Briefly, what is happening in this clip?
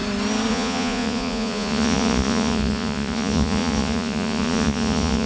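TBS Discovery quadcopter's brushless motors and propellers buzzing steadily as it flies, the pitch wavering slightly with throttle and dipping briefly late on. Wind rushes over the onboard camera's microphone underneath.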